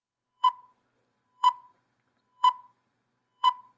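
Film-leader countdown beeps: four short, high beeps, one each second, each cutting off quickly.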